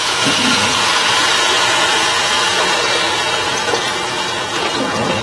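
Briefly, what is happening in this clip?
Chicken stock poured from a carton into a Dutch oven, a steady stream of liquid splashing into the pot.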